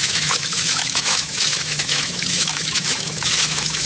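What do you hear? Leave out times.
Clumps of sand-cement mixture crumbled by hand into a tub of water: a dense stream of gritty crackles as grains and lumps pour and splash into the water.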